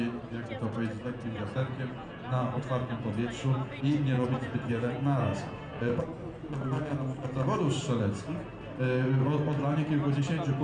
The biggest battle of Napoleon's east campaigne which took place in Warmia region (former East Preussia).